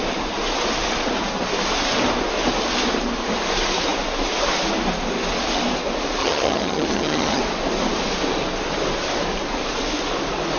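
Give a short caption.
Cold stream water rushing through a narrow rock gorge, a steady wash of noise, with the splashing of someone wading through it.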